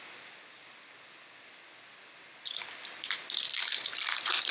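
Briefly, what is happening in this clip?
Baseball card pack wrappers being torn open and crinkled by hand, in four bouts of crackling, with a few light clicks and taps before the first.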